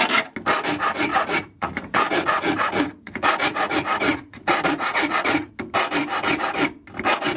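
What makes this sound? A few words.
saw file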